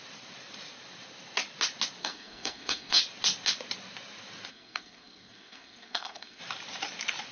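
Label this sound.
hand work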